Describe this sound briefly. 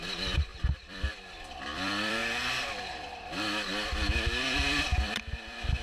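Suzuki PE175 two-stroke single-cylinder engine revving hard, its pitch rising and falling again and again as the rider works the throttle, with many low thumps underneath as the bike rides over the rocky trail.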